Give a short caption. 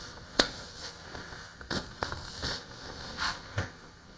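Sharp clicks over a steady hiss.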